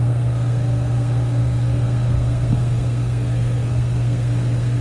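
Steady low hum of running heating-system machinery, with a few fainter steady tones above it and a faint tick about halfway through.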